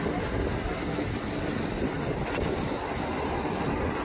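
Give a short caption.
Road traffic noise with wind rumble on the microphone, heard from a moving bicycle.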